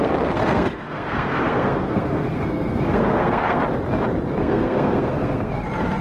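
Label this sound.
wind noise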